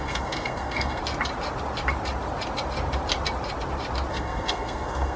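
Light, irregular metallic ticks and clicks, two or three a second, over a low steady rumble, from the engine being handled as it hangs on the hoist chain.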